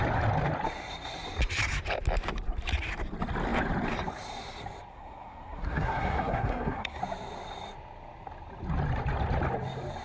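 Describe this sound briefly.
A diver breathing in a Kirby Morgan surface-supplied diving helmet underwater.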